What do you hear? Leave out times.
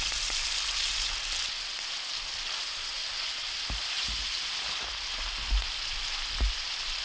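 Meat and onion frying in a pan, sizzling steadily.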